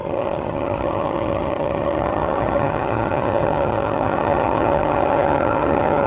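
A 1/8-scale 3D-printed RC Land Rover Discovery 5 model running through deep snow. It makes a steady mechanical running sound with a held whine, growing a little louder toward the end.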